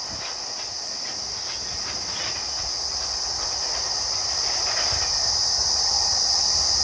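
Steady high-pitched buzzing of insects, growing louder toward the end, over the faint rumble and clatter of a train moving away.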